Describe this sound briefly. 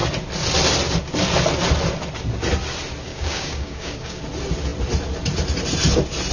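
Hands rummaging through craft scraps for a piece of styrofoam: rustling and crinkling that come and go, with light knocks and clicks.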